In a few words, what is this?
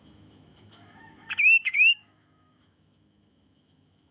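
babbler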